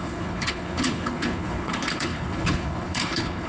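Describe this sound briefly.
9/16 in. steel wrench clicking and clinking against hex nuts, in short, irregular strokes, as the nuts on a clamp's bolts are snugged down a little at a time to even pressure.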